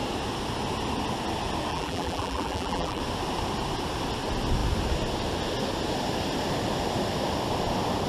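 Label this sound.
waterfall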